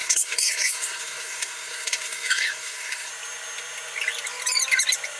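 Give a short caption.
Close-up eating sounds of several people eating pancit bihon rice noodles: irregular chewing and mouth clicks, with forks clicking and scraping against stainless steel trays.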